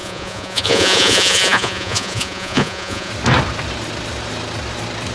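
Ice cubes crunching and rattling against glass bottles as a bottle is pulled out of a cooler of ice, followed by two short sharp clicks. A steady low hum runs underneath.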